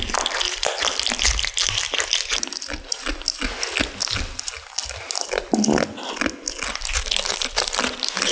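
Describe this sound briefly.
Kittens chewing and tearing at a raw duck leg close to the microphone: a dense, continuous run of crunching, clicking bites.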